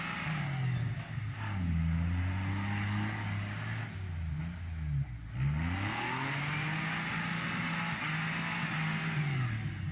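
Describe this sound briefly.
Suzuki Grand Vitara's V6 engine revving hard again and again in deep mud.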